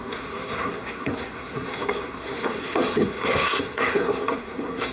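Handling noise from a blower and its tubing being moved and set against a plywood board: rubbing and scraping with scattered sharp clicks and knocks, the strongest about three seconds in and a few more over the next two seconds.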